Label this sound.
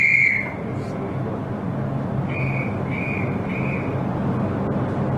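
whistle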